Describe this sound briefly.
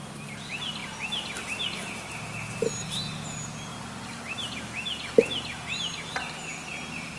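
Wild turkey gobblers strutting and sparring around a turkey decoy.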